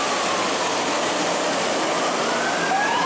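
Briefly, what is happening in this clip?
Fire truck sirens wailing.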